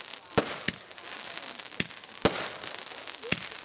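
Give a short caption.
First Dynasty 19-shot firework cake firing shot after shot.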